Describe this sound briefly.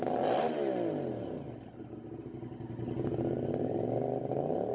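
Honda VTR1000's 90-degree V-twin engine, fitted with a Lextek SP8C carbon-fibre slip-on silencer, idling and being revved while the bike stands still.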